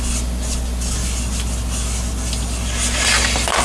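Cotton ball rubbing over the plastic hub of a computer cooling fan in faint, repeated scrubbing strokes. Near the end the fan is handled, with a few clicks and one sharp knock.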